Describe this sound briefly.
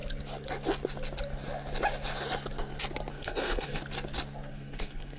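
Close-miked wet eating sounds from someone picking at and sucking the meat off a braised chicken head with his fingers: a run of sticky lip smacks, short sucking slurps and chewing clicks.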